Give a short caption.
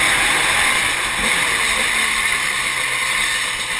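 Enduro dirt bike engine revving up and down while being ridden, its pitch rising and falling again and again, heard from the rider's helmet-mounted camera.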